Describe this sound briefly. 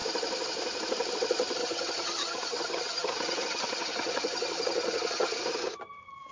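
Cordless drill with a step bit cutting a hole through the sheet-metal face of an electrical disconnect box.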